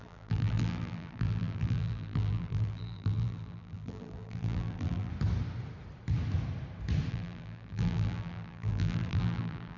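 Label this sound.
basketball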